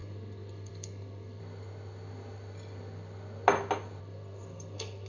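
Two quick metal clinks about four seconds in, typical of a stainless-steel strainer knocking against the steel bowl it sits on, with a fainter tap a second later, over a steady low hum.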